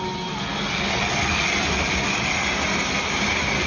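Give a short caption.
OO gauge model train running along the track: a steady electric-motor whine with the rumble of wheels on the rails.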